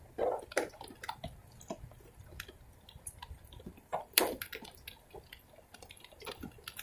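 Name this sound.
water drip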